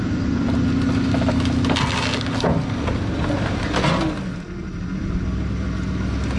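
Cut logs dragged off a flatbed trailer by a chained pickup in low range: wood scraping and creaking, with several sharp cracks and knocks, over the pickup's engine running steadily under load.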